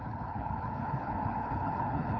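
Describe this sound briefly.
Long freight train of powder tank wagons approaching and rolling past, a steady rumble of wheels on rail.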